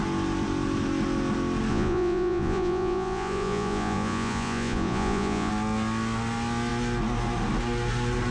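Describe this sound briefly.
Holden Commodore race car's V8 engine heard from inside the cabin, revving hard on track. The pitch climbs through each gear and drops sharply at each shift, over and over.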